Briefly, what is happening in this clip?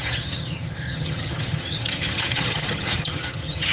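Dry, gritty sand lumps crunching and crumbling in bare hands, with grains and dust pouring and rustling down onto a sandy floor. A few sharp cracks stand out as lumps snap.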